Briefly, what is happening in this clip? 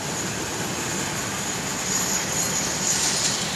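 Passenger train carriage heard from an open window while running: wheels rumbling and rattling on the rails.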